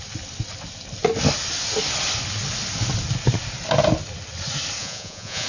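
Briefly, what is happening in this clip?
Cooking over a fire.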